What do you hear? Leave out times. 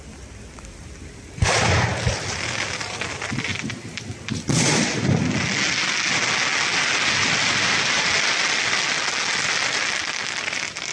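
Aerial firework shells bursting.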